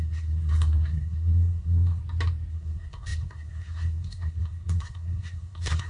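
Scattered small clicks and taps of wires and small tools being handled, over a steady low hum.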